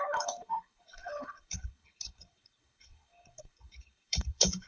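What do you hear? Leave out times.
Computer keyboard being typed on: irregular clicks of individual keystrokes.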